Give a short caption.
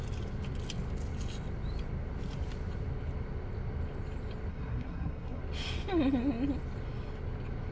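Steady low rumble of a car idling, heard inside the cabin, with faint scattered clicks.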